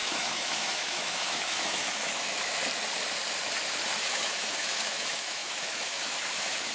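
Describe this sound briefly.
Small waterfall pouring down a rock face: a steady rush of falling, splashing water, with a few brief dips in level.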